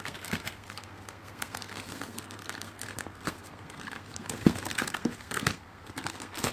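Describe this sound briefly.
Plastic postal satchel being torn open and handled by hand, crinkling and rustling irregularly.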